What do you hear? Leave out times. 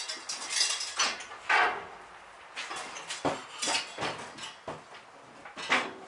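Metal tools and clutter being moved aside by hand, clanking and rattling.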